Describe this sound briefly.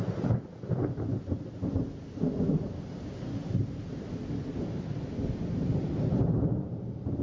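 Thunder.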